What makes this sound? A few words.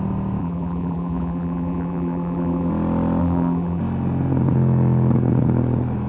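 motorcycle exhaust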